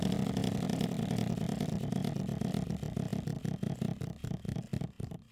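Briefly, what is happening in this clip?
Spinning selection wheel ticking past its pointer.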